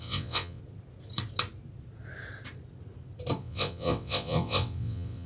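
Sharp clicks from the pull-chain switch and beaded chain of a Hunter Pro's Best ceiling fan: two quick pairs, then a fast run of about six, over the faint low hum of the running fan motor.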